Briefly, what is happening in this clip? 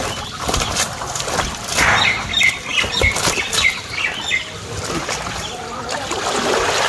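Water splashing and sharp knocks as a cast net holding a large fish is hauled into a wooden boat, with birds chirping in short repeated calls.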